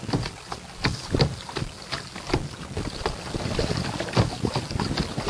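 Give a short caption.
Sit-on-top kayak being paddled.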